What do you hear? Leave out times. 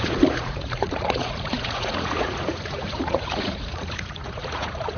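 Kayak being paddled through choppy water: paddle strokes splashing and dripping and small waves slapping the hull, over steady wind noise on the microphone.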